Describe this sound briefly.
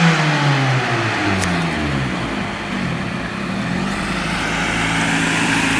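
Turbocharged Honda B16A2 four-cylinder engine in a Honda del Sol accelerating hard past the listener.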